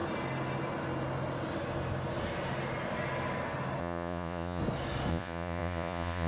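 Two EMD GP15-1 diesel-electric locomotives working hard to haul a fully loaded rock train up a steep grade, heard from a distance as a steady low engine drone.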